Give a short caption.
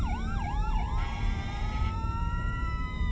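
Several emergency-vehicle sirens sound together. One is a slow wail rising and falling in pitch.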